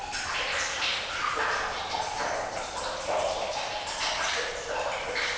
Esch-sur-Alzette, Luxembourg - Deep mine
Sounds of friends walking and after, general overview of the tunnel sounds. We are in the green layer, the most deep place of the mine. Probably nobody went in this place since 80 years, as it's far and difficult to access.